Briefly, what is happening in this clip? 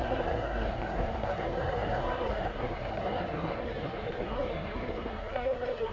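Electric scooter motor whining as it rides.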